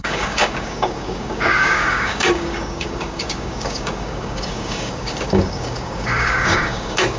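Workshop handling noises: a few scattered sharp knocks and clicks, the loudest about two and a half seconds in, and two short harsh rasping sounds a few seconds apart.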